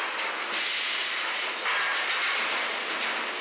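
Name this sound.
sawmill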